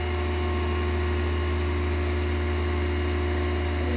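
Tadano GT-600EX truck crane's single diesel engine driving the hydraulic pump through the PTO, holding a steady, loud drone with a steady whine on top while the outrigger beam is pushed out.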